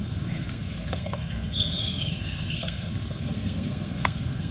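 Forest ambience: a steady high-pitched insect drone over a low rumble, with a short falling bird call about two seconds in and a couple of sharp clicks.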